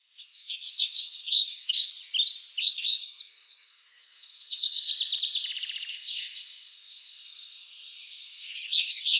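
Birdsong: a run of quick, high, falling chirps, then a buzzy trill, then a quieter spell before more chirps near the end.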